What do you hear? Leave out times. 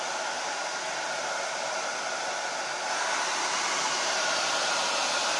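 Hot-air blower running steadily at the display of a MacBook Air, warming the adhesive around the screen panel while a plastic card is worked into the gap.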